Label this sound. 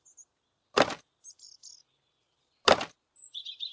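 plastic pieces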